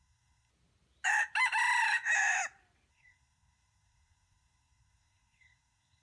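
A junglefowl rooster crows once, about a second in: a short crow of about half a second in several parts. Faint, short falling chirps of a small bird come now and then.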